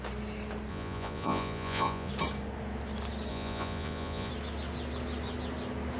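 Three sharp clacks of concrete pavers knocking down onto a stack, about half a second apart, over a faint steady hum.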